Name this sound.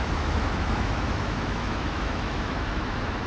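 ambulance siren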